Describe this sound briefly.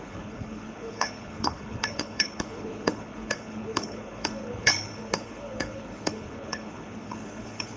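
Stone pestle pounding broken slate pencils in a stone mortar.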